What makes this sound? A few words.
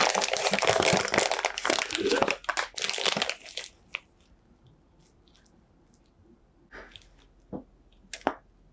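piping bag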